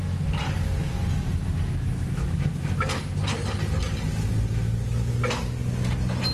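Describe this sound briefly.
CAT 320D hydraulic excavator's diesel engine running steadily under load while the bucket knocks and scrapes against rock and earth.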